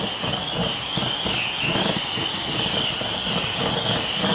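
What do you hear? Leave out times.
Handheld butane blowtorch burning steadily, a continuous high-pitched hissing flame with faint scattered crackles, played over wet acrylic pour paint.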